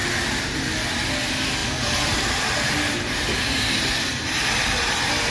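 Steam locomotive No. 1309, a Baldwin 2-6-6-2 articulated engine, pulling away under load, heard close from the car right behind it. A loud steady rush of exhaust and hiss with a regular beat a little more than once a second.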